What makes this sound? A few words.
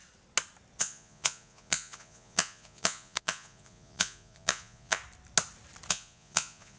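machete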